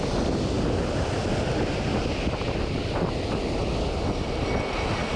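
Wind buffeting the microphone over waves breaking on the shore, a steady, loud rumble of noise.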